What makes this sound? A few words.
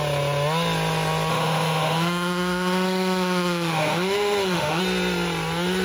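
chainsaw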